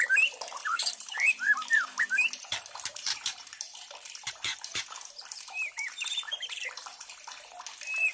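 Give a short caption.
White-rumped shama singing loudly: phrases of quick rising and falling whistled notes, broken by sharp clicking crackles. This is the hard clicking 'kretekan' used to rouse caged shamas.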